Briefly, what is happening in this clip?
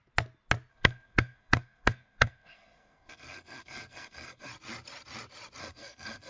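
Wooden mallet knocking on a wooden peg, driving it into a hole in a wooden crossbar.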